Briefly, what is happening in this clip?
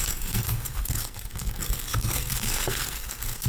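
Plastic wrapping of trading card packs crinkling and rustling as the packs are handled and pulled from a tight box.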